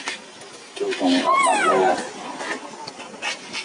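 Infant macaque giving one crying call about a second in, lasting about a second and falling in pitch.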